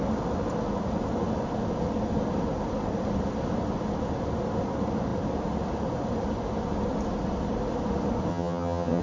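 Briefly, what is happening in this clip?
Steady road and engine noise of a car driving at highway speed, heard from inside the cabin.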